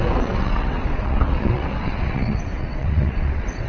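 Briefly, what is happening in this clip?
Road traffic.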